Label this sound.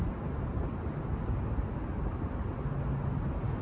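traffic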